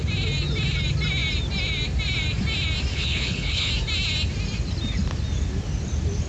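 A small bird calling in a fast, repeated chatter of short quavering phrases, about three a second, that stops about four seconds in, over a steady low background rumble.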